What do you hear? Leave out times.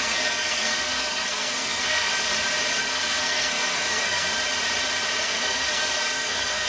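DeWalt DCD999 cordless hammer drill running steadily, boring a 40 mm Forstner bit into a thick wooden beam.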